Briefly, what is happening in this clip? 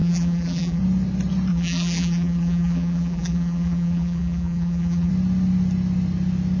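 A steady low hum with faint overtones.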